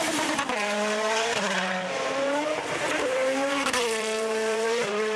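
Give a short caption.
Rally cars driven flat out past the spectators, one clip after another: engines revving high and dropping back with each gearshift and lift.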